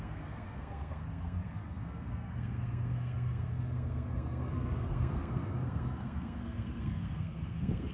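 Street traffic: cars running on the road, a steady low engine hum.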